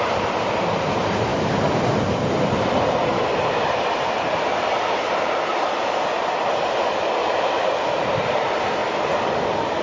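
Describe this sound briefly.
Freightliner Class 66 diesel locomotive approaching and passing with its two-stroke engine droning steadily.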